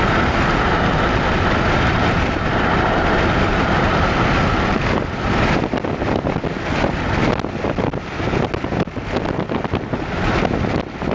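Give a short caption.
Wind and road noise from a moving vehicle, with wind buffeting the microphone.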